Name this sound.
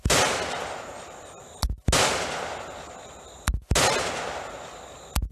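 gunshot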